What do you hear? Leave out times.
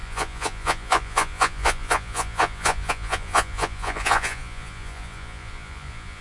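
A deck of tarot cards shuffled by hand.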